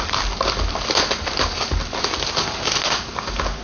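Cellophane shrink wrap being torn off a sealed cardboard box of trading cards and crumpled in the hand: a run of irregular crinkling and crackling with sharper snaps.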